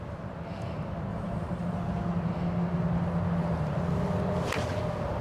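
A golf club striking a ball: one sharp crack near the end, over a steady low hum and outdoor background noise.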